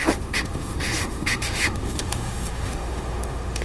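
Felt-tip marker writing on chart paper: a run of short strokes, about three a second, over the first two seconds, then fading to quiet rubbing and a couple of faint clicks near the end.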